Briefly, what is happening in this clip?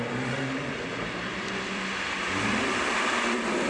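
Sports car engines accelerating hard away in several short cuts, the engine notes rising and dropping back again and again as they shift up through the gears.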